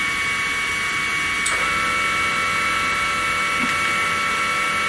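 3018 CNC router's Z-axis stepper motor jogging the spindle carriage slowly upward. A steady whine starts with a click about one and a half seconds in and runs on past the end, over a constant background hum.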